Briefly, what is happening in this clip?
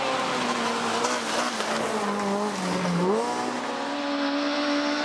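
Rally car engines running at high revs, the pitch dropping and climbing again several times as the drivers lift and change gear.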